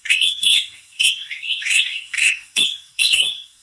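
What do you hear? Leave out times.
Ruby-throated bulbuls (kutilang emas) calling noisily.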